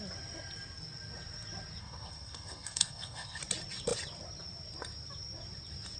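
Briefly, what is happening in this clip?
Hands pressing and arranging a raw whole chicken in a stainless steel pot, with scattered sharp clicks and taps in clusters, over a steady high-pitched drone.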